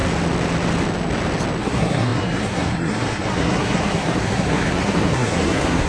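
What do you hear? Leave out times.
Wind rushing over the mic of a small camera in the belly of a ParkZone T-28 Trojan RC plane in flight, with the steady drone of its electric motor and propeller that grows stronger and fades several times.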